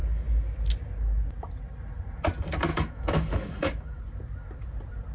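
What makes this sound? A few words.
cosmetics handling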